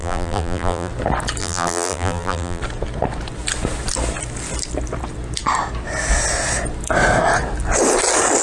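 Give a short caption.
Close-up eating sounds of spicy instant noodles: several loud slurps as strands are drawn in through the lips.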